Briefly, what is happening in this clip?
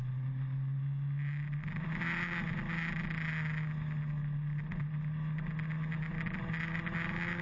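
2008 Suzuki Hayabusa's 1340 cc inline-four engine running under way, heard from a camera mounted on the bike.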